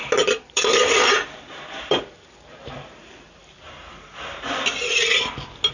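Steel ladle scraping and clinking against a perforated steel strainer as it presses and spreads boiled grated carrot to drain off the extra water. It comes in a few short scraping bursts with sharp knocks between them.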